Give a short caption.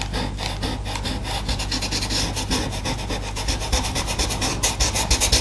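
A paper blending stump rubbed over pastel pencil on Pastelmat paper in quick, repeated strokes, blending a base layer smooth.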